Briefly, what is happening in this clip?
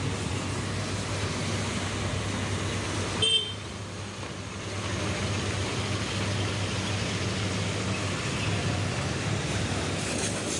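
Hose spray gun jetting water over a tractor with a steady rushing hiss.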